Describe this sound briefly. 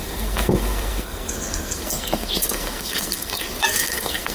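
Metal spoons clinking and scraping in a glass bowl as a salad is tossed.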